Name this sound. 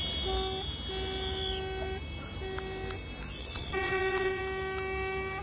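vehicle horn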